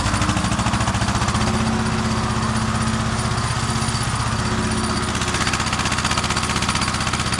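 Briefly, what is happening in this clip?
Tractor engine pulling a ridger through a field, heard from the driver's seat.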